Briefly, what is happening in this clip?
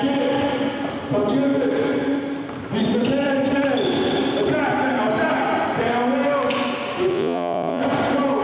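Basketballs dribbled on a hardwood gym floor, repeated sharp bounces, amid voices in a large echoing gym.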